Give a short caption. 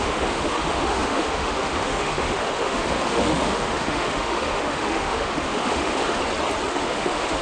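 Creek current running over shallow riffles: a steady, even rush of water.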